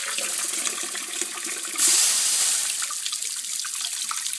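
Kitchen tap running full onto a metal cup of hot bismuth in a stainless steel sink, quenching the freshly cast metal. The water starts just before and runs steadily, with a louder hissing surge about two seconds in.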